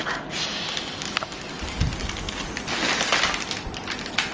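Foil letter balloon crinkling and crackling in the hands while it is blown up by mouth through a drinking straw, with puffs of breath through the straw.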